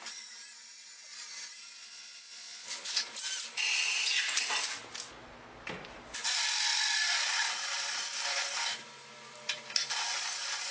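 Cordless drill boring through stainless steel sheet, grinding loudly in two runs of a few seconds each with a short pause between, and cutting off abruptly at the end. Shorter bursts of scraping and rubbing noise come before it.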